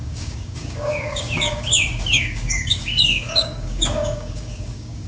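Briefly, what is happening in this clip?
Female trinca-ferro (green-winged saltator) calling.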